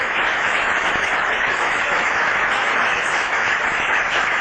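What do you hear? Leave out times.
Audience applauding, steady and continuous clapping.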